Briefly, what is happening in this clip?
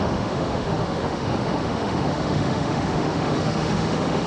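Motorcycle engine running steadily at road speed, mixed with the steady rush of wind and tyre noise on a bike-mounted microphone.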